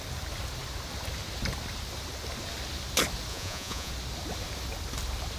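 Water splashing steadily onto a garden pond's surface, with low wind rumble on the microphone and one sharp click about two and a half seconds in.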